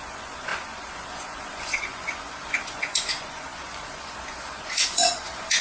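Scattered small clicks and taps from handling a cat fountain's mini pump and its power cord, a few sharper clicks coming about four and a half seconds in.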